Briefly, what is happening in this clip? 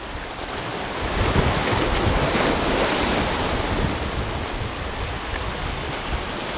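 Small waves washing and foaming over rocks along a rocky shoreline, with wind buffeting the microphone.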